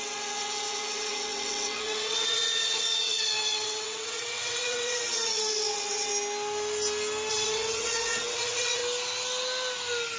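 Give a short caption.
Compact trim router running and cutting a groove in wood, one of several shallow passes. Its high whine wavers, sagging and recovering as the bit loads and frees in the cut.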